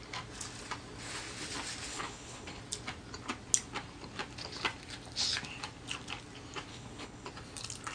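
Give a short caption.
Close-miked chewing and lip-smacking of fried chicken, with many short wet mouth clicks and some crunching.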